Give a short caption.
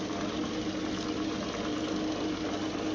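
Fensa turbine washing machine running a wash: a steady motor hum with the turbine churning the soapy water in the tub.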